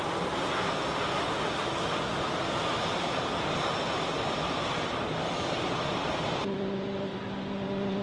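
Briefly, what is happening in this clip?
Jet airliner engines running as aircraft taxi, a loud steady roar.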